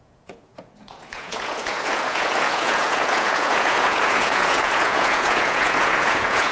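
Audience applauding: a few first claps about half a second in, then the whole room joins and the applause holds steady.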